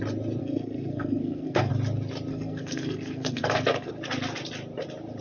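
Knife chopping and scraping on a wooden stump chopping block while cleaning climbing perch (papuyu): irregular knocks and scrapes, the loudest knock about one and a half seconds in.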